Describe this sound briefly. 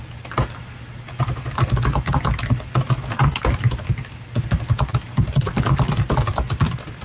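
Typing on a computer keyboard: irregular bursts of key clicks with short pauses between them.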